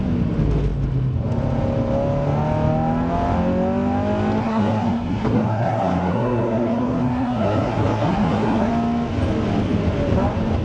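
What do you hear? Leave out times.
Toyota GT86's FA20 2.0-litre flat-four engine heard from inside the cabin under hard track driving, revving up through the gears again and again, each climb in pitch broken by a gear change or easing off for a corner.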